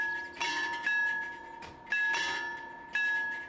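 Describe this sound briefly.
The two warning bells of an Italian FS 64-type level crossing ring loud and continuously as the crossing closes for a train.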